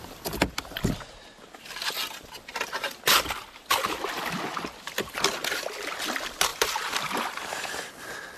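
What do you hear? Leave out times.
A loaded sea kayak being packed and moved by hand: irregular knocks and thumps of gear and hull, with rustling and scraping through dry leaves and brush.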